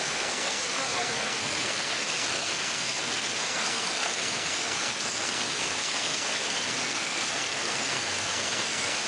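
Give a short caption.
Steady rain falling on a paved courtyard.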